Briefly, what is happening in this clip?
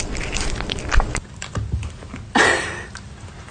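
Cat chewing food from a stainless-steel bowl right at a microphone: a dense run of small crunching clicks.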